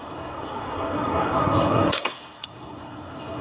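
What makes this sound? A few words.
air rifle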